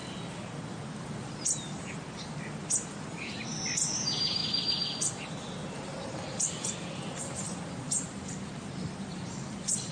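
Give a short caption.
Birdsong.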